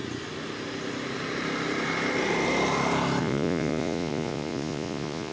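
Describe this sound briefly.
A motor vehicle driving past.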